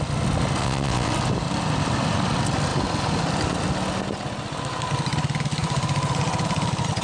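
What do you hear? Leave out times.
Motorcycle engine running steadily while riding along a dirt road.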